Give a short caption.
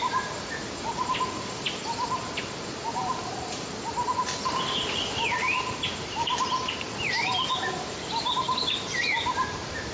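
Birds calling.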